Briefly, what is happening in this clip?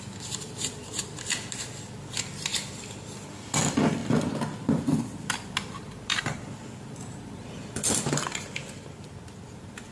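Scattered light clicks and scrapes of a small screwdriver working at a power bank's circuit board and plastic case, picking glue off the PCB's mounting screws.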